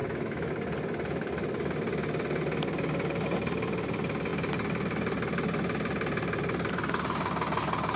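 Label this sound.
tractor engine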